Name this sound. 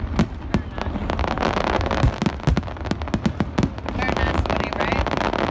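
fireworks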